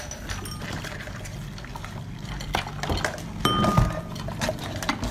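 Alcohol poured from a glass bottle over a bowl of live raw crabs, then a hand tossing the crabs in the bowl. There is a continual clatter of shells clicking against each other and the bowl, with a brief glassy ring near the end.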